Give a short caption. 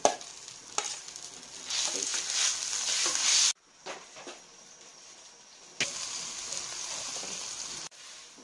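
Wok on a gas burner sizzling and hissing.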